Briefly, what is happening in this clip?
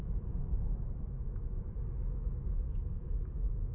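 Steady low road rumble inside a moving Tesla's cabin, with no engine note, only the hum of tyres and road.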